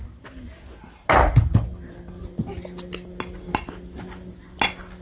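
Sharp knocks of dry wood being broken and handled at a small metal brazier. There is one loud knock about half a second in, scattered small clicks, and crisp knocks near the end, with a faint steady hum underneath.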